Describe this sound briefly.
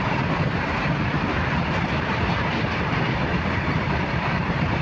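Goods train of covered wagons passing at speed.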